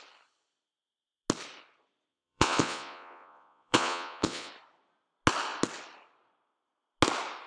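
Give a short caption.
Fireworks going off.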